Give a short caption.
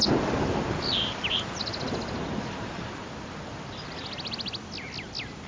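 Wild songbirds calling and singing.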